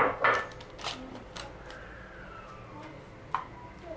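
A metal fork scraping and tapping on a paper-lined tray as sticky candied watermelon-rind cubes are spread out to dry. Two louder scrapes come right at the start, followed by scattered light clicks.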